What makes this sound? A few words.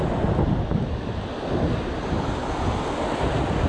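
ocean surf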